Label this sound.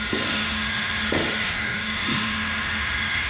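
hair clippers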